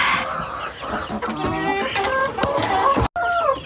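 Domestic hens clucking, a run of short rising and falling calls, with a brief dropout in the sound about three seconds in.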